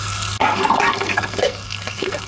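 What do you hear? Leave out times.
Tap water running steadily from a wall faucet into a plastic bottle.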